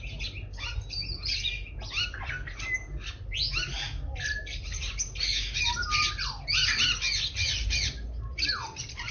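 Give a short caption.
A flock of caged lovebirds and other small parrots chattering nonstop: many overlapping shrill chirps and squawks, some sliding quickly up or down in pitch.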